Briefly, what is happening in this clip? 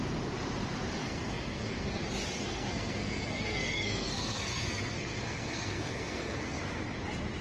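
Road traffic: a steady rush of cars passing on a seafront road.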